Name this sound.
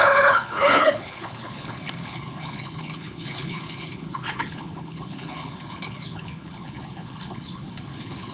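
rooster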